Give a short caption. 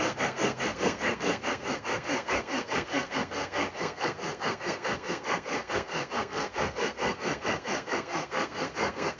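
Breath of fire.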